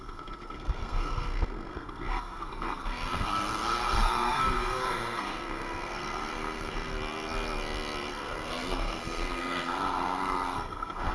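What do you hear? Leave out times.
Small two-stroke moped engine at racing speed, revving up and falling back over and over as the rider works the throttle and gears.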